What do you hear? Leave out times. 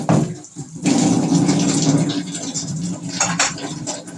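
Dishwashing at a sink: water from a wall tap runs and splashes while plastic and metal ware knocks and clatters as it is rinsed by hand.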